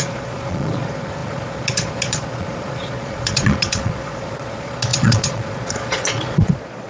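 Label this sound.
computer mouse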